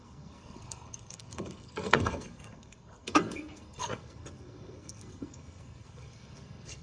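Car door being opened on a Chevy Caprice: a handful of clicks and clunks from the handle and latch, bunched about one and a half to four seconds in. The two loudest clunks come about a second apart, over a low steady hum.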